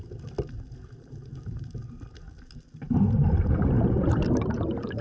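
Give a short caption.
A scuba diver's breathing underwater.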